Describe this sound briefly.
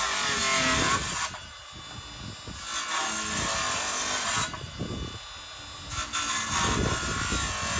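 Makita 18-volt cordless circular saw cutting repeated shallow passes, blade set half an inch deep, along a wooden door jamb to nibble away a rabbet.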